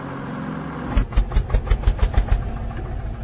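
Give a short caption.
An engine hums steadily.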